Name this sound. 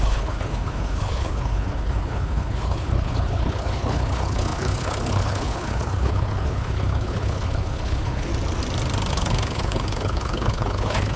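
tractor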